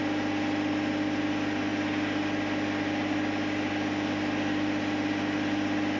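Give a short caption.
John Deere compact tractor's diesel engine idling steadily, with an even, unchanging hum.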